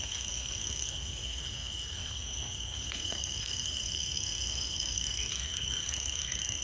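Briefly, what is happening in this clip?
Tropical forest insect chorus.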